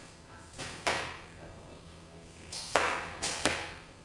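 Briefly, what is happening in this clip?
Archers' bows shooting one after another: about eight sharp string snaps of arrows being released at irregular intervals, some in quick pairs, each echoing briefly in the large hall.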